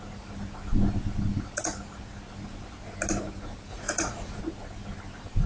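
Three faint, sharp computer mouse button clicks, about a second or so apart, over a low steady hum.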